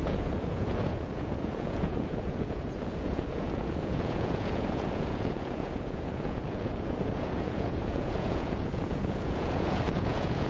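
Steady wind buffeting the microphone on a moving tour boat, over the low rush of the boat running through the water.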